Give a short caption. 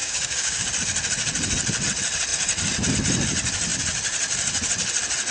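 1/10-scale HSP Pangolin RC rock crawler's electric motor and gears running with a steady high whine and rattle as it drives.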